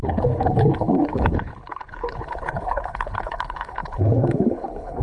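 Underwater sound picked up by a camera held below the sea surface: low gurgling and sloshing of moving water, with many sharp clicks and crackles throughout.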